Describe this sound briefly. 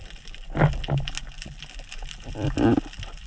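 Underwater ambience picked up by an action camera in its waterproof housing: muffled water movement with a low rumble that surges now and then.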